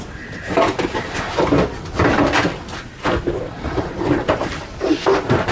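Cardboard toy packaging being opened and handled: scattered light rustles, scrapes and taps.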